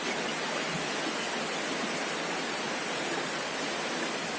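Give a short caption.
A steady, even rushing noise with a few faint short clicks through it.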